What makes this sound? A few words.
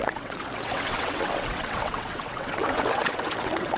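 waves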